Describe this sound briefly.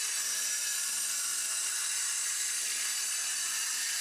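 Handheld angle grinder cutting through a limestone step cap: a loud, steady high whine with a gritty grinding rasp.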